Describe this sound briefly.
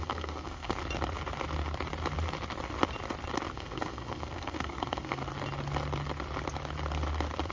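Steady rain pattering on rose leaves: a continuous hiss of many small drop hits, with an occasional sharper single drop.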